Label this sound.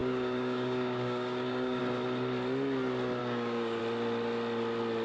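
jet ski engine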